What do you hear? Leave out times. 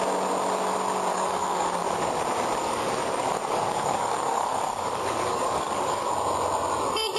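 Motorcycle engine running under way with heavy wind rush, its revs rising and falling.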